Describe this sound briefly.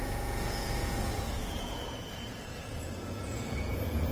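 Glasgow Subway trains in the station.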